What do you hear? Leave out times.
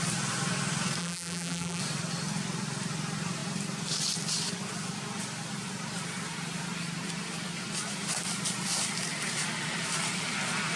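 Steady low hum of distant motor traffic, with a handful of short sharp clicks.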